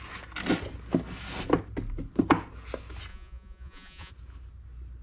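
Paperback manga volumes being slid onto a shelf of an IKEA Billy bookshelf and shuffled into line: a string of light knocks and taps as the books hit the shelf and each other, with the rubbing of covers sliding past one another.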